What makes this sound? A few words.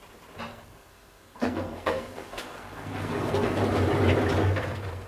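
elevator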